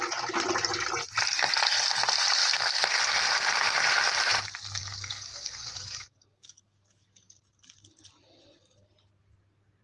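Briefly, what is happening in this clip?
Hands splashing and rubbing raw fish in a metal bowl of water.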